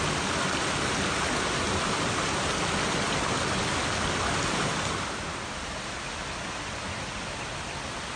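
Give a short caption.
Water pouring from a stone statue's mouth spout and splashing into a small pool, a steady hiss.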